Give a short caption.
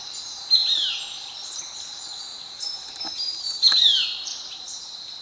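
Birds calling.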